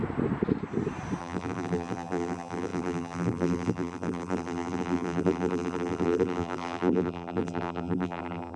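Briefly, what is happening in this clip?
Düwag N8C tram moving off, its wheels clattering over the rails with a faint high whine from its thyristor drive.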